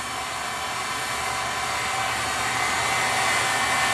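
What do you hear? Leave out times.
Handheld electric heat gun running steadily: the rush of hot air from its nozzle over a faint fan-motor whine, growing gradually louder. It is heating a motor coupler so that it expands enough to slide onto the motor shaft.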